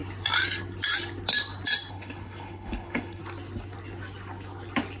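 Metal spoon clinking against a dish four times in quick succession, about half a second apart, each strike ringing briefly, as food is scooped; one lighter click near the end.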